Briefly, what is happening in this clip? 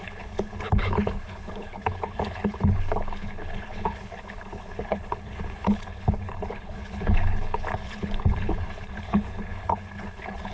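Kayak being paddled.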